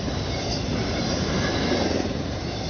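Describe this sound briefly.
Double-stack intermodal well cars rolling past at speed: steel wheels rumbling steadily on the rails, with clicks from the wheels over the track.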